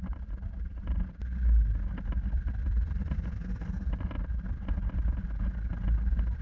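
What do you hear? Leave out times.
Four-wheel-drive vehicle driving off road.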